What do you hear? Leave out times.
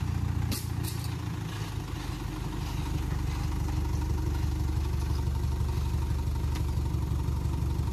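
Truck engine idling steadily beside the loading, with a couple of sharp knocks as heavy oil palm fruit bunches are thrown up onto the truck bed.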